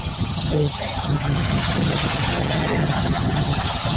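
A small stream rushing and splashing over rocks, growing louder about one and a half seconds in.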